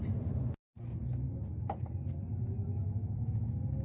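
Low road and engine rumble heard from inside a moving motor vehicle, with a faint rising whine in the second half as it gathers speed. The sound cuts out for a moment about a second in.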